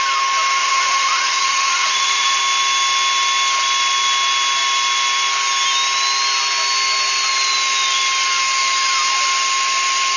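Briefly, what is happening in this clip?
Mini CNC router milling fibreboard with a 1 mm roughing end mill.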